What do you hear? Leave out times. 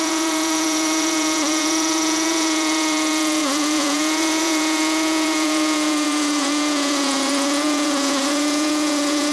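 Yasuka YID318 cordless brushless impact drill boring a 10 mm hole into a concrete block with its hammer action.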